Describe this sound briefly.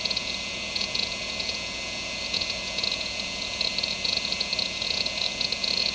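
Seagate ST9144A 2.5-inch three-platter hard drive (1992) spinning with a steady whine and hiss.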